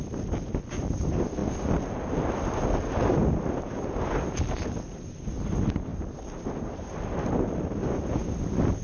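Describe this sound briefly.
Wind rushing over an action camera's microphone and a snowboard sliding through deep powder snow.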